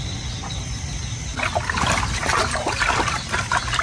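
Water sloshing and splashing in a plastic basin as a hand stirs it, starting about one and a half seconds in, mixing a wash solution into the water.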